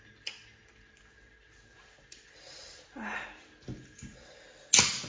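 Close-up eating and breathing sounds from a person with a cold: faint mouth clicks, a noisy breath about three seconds in, and a sharp, loud burst about five seconds in as she handles a drink can.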